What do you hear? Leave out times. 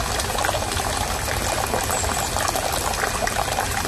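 A steady pouring, water-like noise with fine crackling throughout and a couple of single clicks.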